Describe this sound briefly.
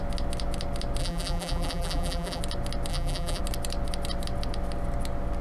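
A Tai-Hao ABS doubleshot keycap on a single loose Cherry MX-style switch, pressed rapidly by thumb for a sound test.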